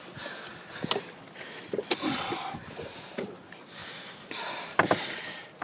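Handling noise: scattered knocks and rubbing as hands work cord around a dead alligator's legs against a boat's deck.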